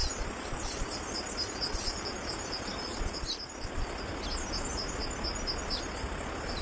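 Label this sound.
insects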